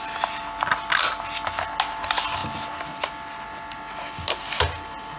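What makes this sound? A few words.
camera motor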